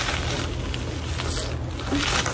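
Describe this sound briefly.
Plastic bubble wrap rustling and crinkling as it is handled and pulled out of a cardboard box, with scattered small clicks.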